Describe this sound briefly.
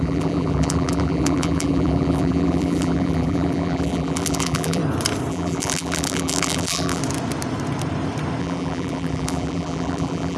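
Heavy diesel engines running in a steady low rumble, as an empty-container side lifter works an empty shipping container off a truck trailer and carries it to the stack.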